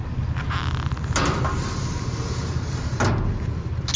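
Knocks and scrapes of discarded items being moved around in a dumpster, with a couple of louder clunks and a short squeak near the end, over a steady low rumble.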